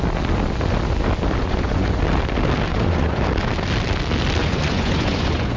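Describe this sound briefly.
Thunder Tiger TTRobotix Ghost+ quadcopter's motors and 12-inch propellers buzzing close to the GoPro's microphone, mixed with heavy wind buffeting.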